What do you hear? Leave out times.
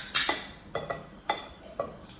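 A string of sharp clacks and clinks of seafood shells and utensils against dishes during a seafood boil meal.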